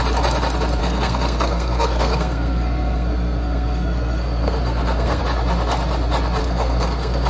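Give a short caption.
Hand tools working wood on a dovetail joint.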